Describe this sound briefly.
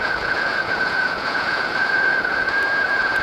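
Wind buffeting the microphone and tyres rolling on gravel during a fast mountain-bike descent, with a steady high whistle over the noise.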